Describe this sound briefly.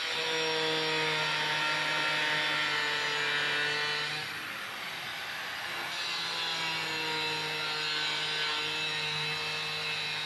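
Handheld angle grinder with a cutting disc running and cutting through PVC drain pipe, a continuous high whine.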